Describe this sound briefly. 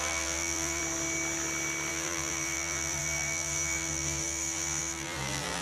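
Align T-Rex 600E electric RC helicopter's motor and main rotor running at a steady speed.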